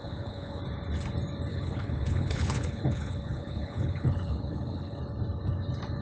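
Cabin noise inside a moving coach bus: a steady low rumble of road and engine, with a burst of clicks and rattles about one to two and a half seconds in and a couple of lone clicks later.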